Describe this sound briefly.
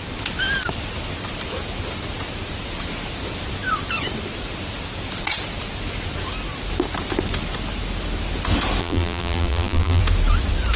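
Young kittens giving a few faint, high mews, with several sharp clicks and knocks scattered through.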